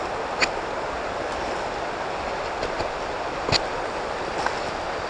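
Steady rushing outdoor noise with a few sharp clicks, the clearest about half a second in and just before four seconds in.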